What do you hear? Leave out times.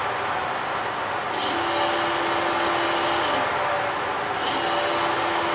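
NEMA 23 stepper motor on a TB6560 driver, controlled by GRBL, jogging the Z axis in repeated moves.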